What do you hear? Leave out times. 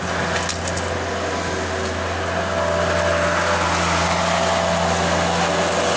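Bobcat 753 skid-steer loader's diesel engine running hard, its pitch rising and falling as it works, while the wooden frame and corrugated sheet metal of a shed crack, splinter and clatter as it is torn down.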